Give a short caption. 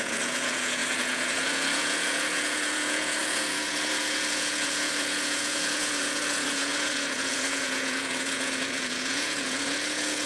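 Lifted mud-bogging truck's engine held at high revs as it churns through a mud pit.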